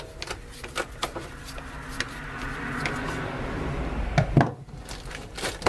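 Phillips screwdriver loosening the screw of a metal band clamp on a washing machine's rubber tub-to-drain boot: a run of small clicks as the screw turns. Then rubbing and handling noise, with two knocks about four seconds in.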